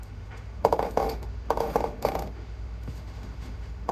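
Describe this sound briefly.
Small hard objects clicking and clinking: scattered light clicks.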